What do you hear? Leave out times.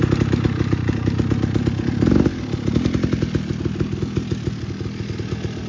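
Enduro dirt bike engine running at low to moderate revs with small throttle changes as the bike is ridden slowly.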